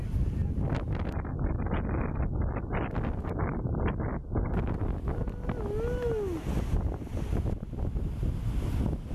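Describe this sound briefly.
Wind buffeting the microphone: a loud, gusting low rumble that runs throughout.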